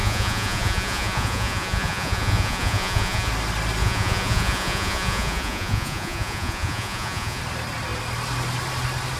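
Engine of a tourist tram running steadily while it drives through the streets, heard from on board. About six seconds in, the engine note shifts lower and eases a little.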